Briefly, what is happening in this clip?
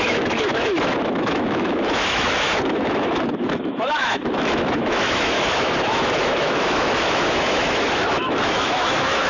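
Loud, steady wind rushing over a phone's microphone held on the hood of a moving car.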